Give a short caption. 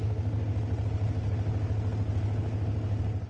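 Super Stock 4x4 pulling truck engine.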